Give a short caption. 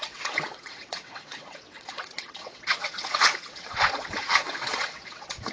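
Two Vizsla dogs splashing and sloshing through shallow water running down a rock channel, in irregular splashes over a steady trickle of flowing water.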